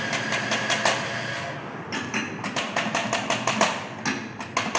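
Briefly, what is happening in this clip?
Espresso machine steam wand frothing milk: a steady hiss with a fast, rhythmic ripping chatter as air is drawn into the milk.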